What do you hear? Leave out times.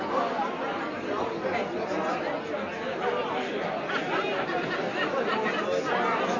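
Crowd chatter: many voices talking over one another at once, with no single voice standing out, steady throughout with a roomy echo.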